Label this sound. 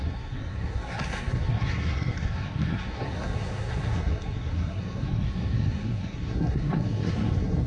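reversing alarm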